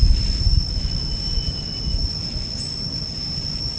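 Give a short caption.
Insects droning in one steady high tone.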